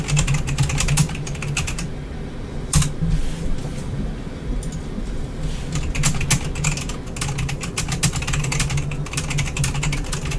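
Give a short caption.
Typing on a computer keyboard in irregular runs of clicks with short pauses, over a steady low hum.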